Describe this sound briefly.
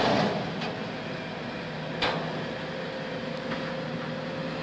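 Diesel engines of earthmoving machines (a vibratory soil roller, a dump truck and a bulldozer) running steadily.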